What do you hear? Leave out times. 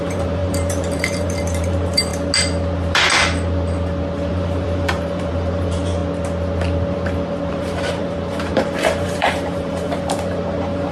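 A few scattered clinks and knocks of a whisk, glass mixing bowl and containers handled on a kitchen countertop.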